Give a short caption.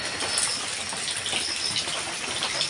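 Steady falling rain: an even hiss with faint scattered drop ticks.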